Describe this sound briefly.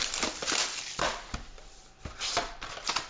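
Trading cards and card packs being handled on a table.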